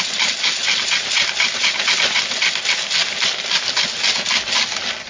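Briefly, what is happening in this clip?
Hand-twisted spice grinder grinding over an open zip-lock bag.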